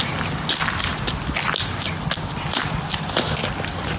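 A child's sandalled feet hopping and landing on a concrete sidewalk: a handful of light, irregularly spaced footfalls.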